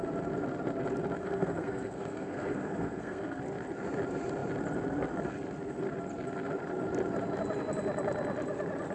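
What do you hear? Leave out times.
Skateboard wheels rolling on rough, cracked asphalt, giving a continuous rumble with a faint hum that slowly grows louder.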